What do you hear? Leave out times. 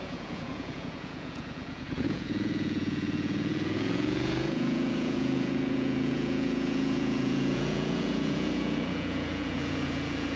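2018 Triumph Street Scrambler 900's parallel-twin engine through a Vance & Hines exhaust, running under way on the road.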